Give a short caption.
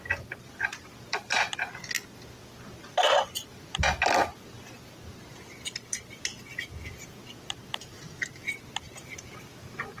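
Small plastic toy train coach parts (chassis and wheelsets) clicking and tapping as they are handled and fitted together, with a handful of louder knocks on the table.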